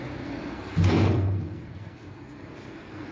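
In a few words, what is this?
thump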